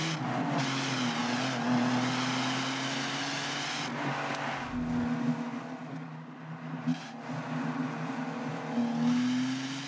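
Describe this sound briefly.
Alfa Romeo 156 GTA's 3.2-litre V6 engine and exhaust running as the car drives under throttle, its pitch rising and falling as it is revved and eased off.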